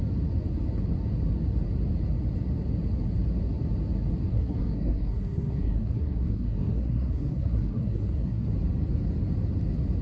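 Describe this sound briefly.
Steady low rumble of cabin noise inside an Airbus A320-232 airliner descending towards landing: engine and airflow noise with a faint steady whine.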